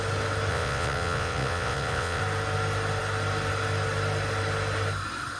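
Eggplant omelette frying in oil in a non-stick pan over a gas flame: a soft, steady sizzle with a low steady hum that stops about four and a half seconds in.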